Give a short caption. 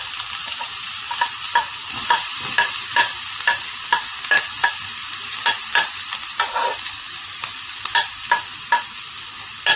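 Minced garlic sizzling in very hot oil in a wok.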